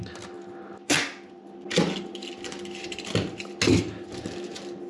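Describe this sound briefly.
Plastic sheet being handled and cut, with a series of sharp crackles.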